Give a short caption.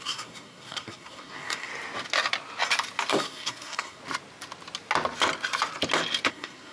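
Scattered clicks and knocks of a plastic emergency-light housing and its wiring being handled and turned over while a DC plug is worked loose.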